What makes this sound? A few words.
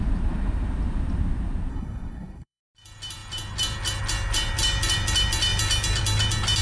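crossing bell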